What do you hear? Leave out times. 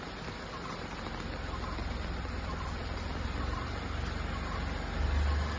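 Rain pattering and dripping while a Tata Punch moves slowly over a wet mud driveway.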